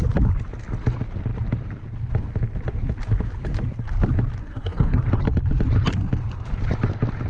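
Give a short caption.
Mountain bike descending a rough trail: a constant irregular clatter and rattle of tyres and bike over many small bumps, over a steady low rumble.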